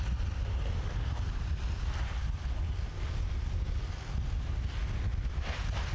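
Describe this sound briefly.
Wind buffeting the microphone outdoors: a loud, steady low rumble.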